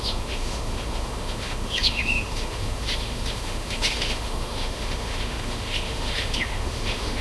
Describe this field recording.
Birds singing, Chicken sounds, Zoom H2n MS+XY